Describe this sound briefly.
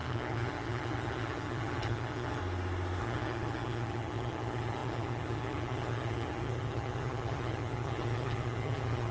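John Deere 7020's six-cylinder diesel engine running steadily under load as the tractor pulls a disk harrow.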